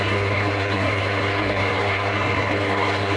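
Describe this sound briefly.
Benchtop milling machine's motor and spindle running steadily with a low hum, drilling and reaming holes in an aluminium crank web.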